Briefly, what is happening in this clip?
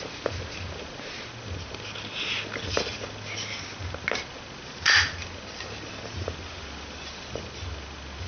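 Cold Steel Pocket Bushman folding knife with a brushed-steel handle being handled: light metal clicks and rubbing.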